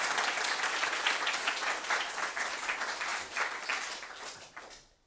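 Audience applauding at the end of a talk, a dense burst of clapping that thins out and dies away near the end.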